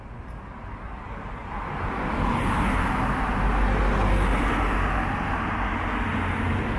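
A motor vehicle running close by, unseen, growing louder over the first two or three seconds and then holding steady as a rumbling road-traffic noise.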